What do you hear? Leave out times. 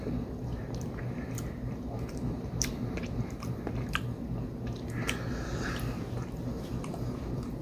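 A person chewing soft taro fudge close to the microphone, with scattered wet mouth clicks and smacks. A steady low hum runs underneath.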